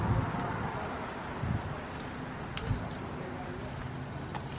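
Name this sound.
wind noise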